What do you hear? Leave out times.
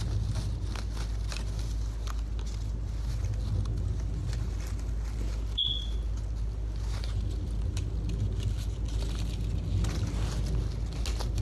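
Black paper strips being handled, folded and curled, with faint rustling, crinkling and small clicks over a low steady hum.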